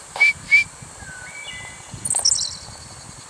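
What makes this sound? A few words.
parrot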